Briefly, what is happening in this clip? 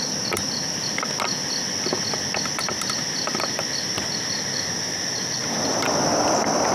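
Steady high-pitched chorus of insects in the woods.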